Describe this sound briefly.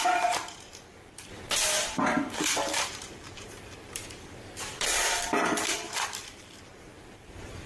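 A series of toy gun shots with sharp metallic clangs and clattering, each hit ringing briefly.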